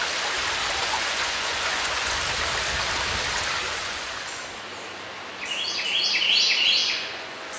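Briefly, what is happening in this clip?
Steady water noise, like rain pattering on a pond surface.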